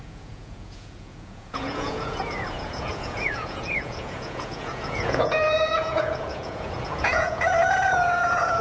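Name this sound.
chicken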